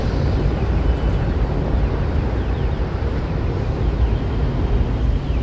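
Wind buffeting the microphone in gusts over a steady rumble of city traffic.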